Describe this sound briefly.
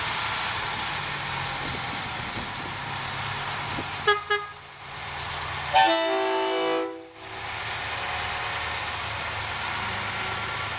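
Detroit Diesel engine of an FTF truck running steadily as the truck pulls away.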